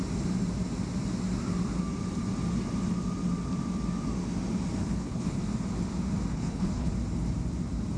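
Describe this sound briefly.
Steady cabin noise inside a Boeing 737-200 in flight: the roar of its JT8D turbofan engines and the airflow over the fuselage, with a low hum underneath.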